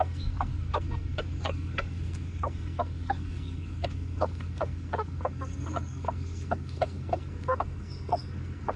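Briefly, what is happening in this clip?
Chickens feeding on maggots scattered over bare ground: many quick, irregular beak taps on the soil with soft clucks and a few small high chirps, over a low steady hum.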